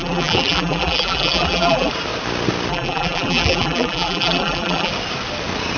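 Water slapping and knocking against a camera held at the sea surface: a handful of sharp slaps, the loudest a little past halfway, over a low steady hum.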